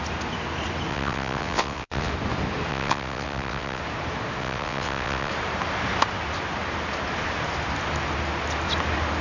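Tennis racket strokes hitting the ball: a handful of sharp pops a few seconds apart over a steady low background rumble. The sound cuts out for an instant twice.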